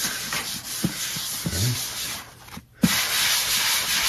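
Alcohol-wetted paper towel rubbing back and forth across a plastic fuse-box cover in wiping strokes, with small knocks of the hand on the cover. The rubbing stops briefly a little past halfway and then starts again.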